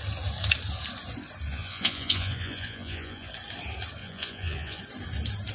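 Methi na gota (fenugreek fritters) deep-frying in hot oil: a steady sizzle with scattered pops and crackles.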